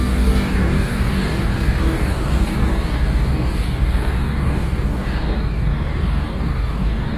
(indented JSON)
{
  "title": "Nanbin Rd., Hualien City - Traffic Noise",
  "date": "2013-11-05 13:21:00",
  "description": "Because near the port, Many large trucks traveling through, Binaural recordings, Sony PCM D50+ Soundman OKM II",
  "latitude": "23.97",
  "longitude": "121.61",
  "altitude": "8",
  "timezone": "Asia/Taipei"
}